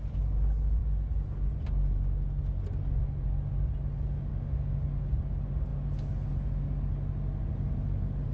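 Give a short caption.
Cab interior of a 2021 MAN TGX 18.470 truck on the move: its six-cylinder diesel runs with a steady low rumble under the road noise, with a few faint short clicks.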